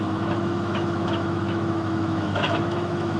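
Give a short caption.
Diesel engine of a grapple log loader running steadily as it works, its pitch dipping briefly now and then.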